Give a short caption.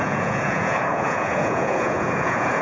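Twin-engine jet airliner taking off at full thrust, a steady jet rumble with a whine that falls in pitch as it passes.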